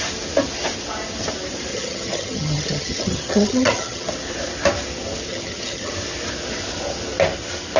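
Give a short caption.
Sliced turkey smoked sausage and vegetables sizzling in a frying pan while a spatula stirs them, scraping and knocking against the pan.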